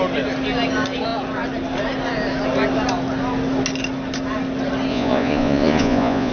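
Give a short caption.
Busy restaurant din: many overlapping voices over a steady low hum, with scattered clinks of plates and cutlery being set down on a granite counter.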